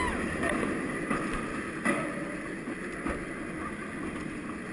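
Steel inverted roller coaster train running through its track, heard from a rider's chest: a steady rush of wind and track rumble with a few sharp knocks. At the very start a rider gives a brief rising-and-falling whoop.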